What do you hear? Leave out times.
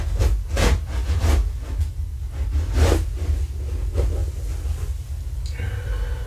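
A series of knocks and clatters.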